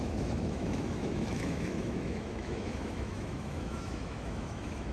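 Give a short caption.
Steady low rumble of outdoor city ambience, with wind on the microphone.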